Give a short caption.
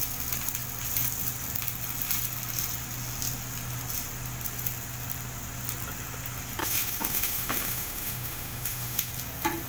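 Stuffed snake gourd pieces sizzling steadily in oil in a nonstick pan on low heat, with a steel spoon now and then clicking and scraping against the pan as the pieces are turned.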